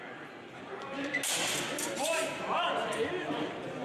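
A sharp clash about one and a half seconds in as two longsword fencers engage, followed by a raised shout, over echoing chatter in a large hall.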